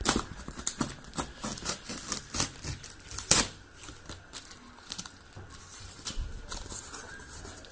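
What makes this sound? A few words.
plastic wrapping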